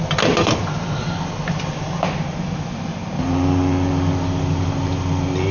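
A glass pot lid clinks a few times in quick succession, just under half a second in, over a low steady background hum. A little over halfway through, a steady mechanical drone with a low buzzing tone starts and keeps running.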